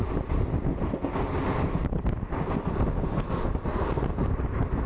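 Wind buffeting the microphone as it is held out of a moving passenger train, over the steady rumble of the coaches running along the track. The noise is loud and fluttering throughout.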